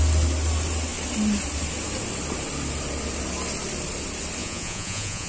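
Chopped banana flower cooking in a steel pan on the stove, giving a faint, steady hiss as grated coconut is tipped in by hand. A low hum fades out about a second in.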